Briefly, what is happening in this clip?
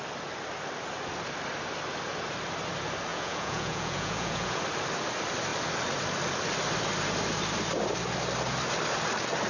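Steady rush of a shallow mountain river.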